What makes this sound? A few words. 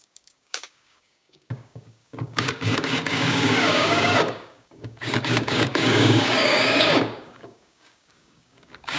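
cordless drill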